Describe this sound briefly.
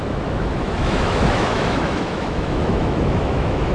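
Surf washing over the shallows and waves breaking, with wind buffeting the microphone.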